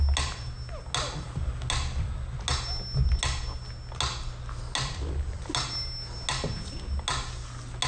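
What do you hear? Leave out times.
Steady, clock-like ticking in the performance's sound score.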